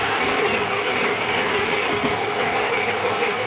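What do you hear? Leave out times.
Truck diesel engine idling steadily.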